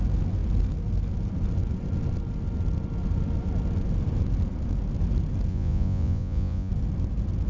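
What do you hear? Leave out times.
Steady low roar inside the cabin of an Airbus A320 descending to land: engine and airflow noise.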